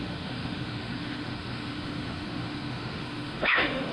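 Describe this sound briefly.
Miniature schnauzer barking.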